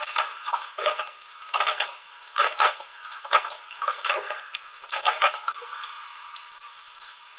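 Steel corkscrew of a Victorinox Swiss Army knife being twisted into wood: a run of short, irregular crackles and clicks as it bites into the grain, the loudest about two and a half seconds in.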